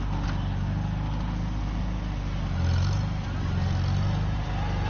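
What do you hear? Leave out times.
Tractor engine running steadily while pulling a plow through the soil.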